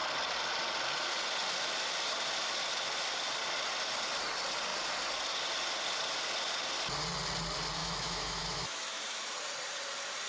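3D-printed plastic shredder driven by a 775 DC motor through printed gears, running steadily as its yellow cutting plates turn and chew a head of lettuce. A deeper rumble comes in about seven seconds in, and the sound drops a little about a second and a half later.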